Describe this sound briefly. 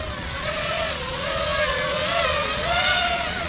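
Brushless motors and propellers of a 5-inch FPV quadcopter (T-Motor 2207.5 1950KV motors) whining in flight, the pitch wavering up and down continuously as the throttle is adjusted.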